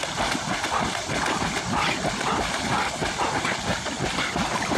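Dogs swimming and paddling through a pond, their strokes splashing the water in a quick, irregular patter.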